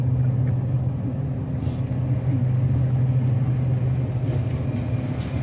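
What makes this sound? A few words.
motor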